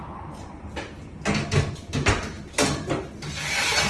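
Knocks and clatter of a baking tray being put into an oven and the oven door being handled, several sharp strikes in the second half, with a hiss building near the end.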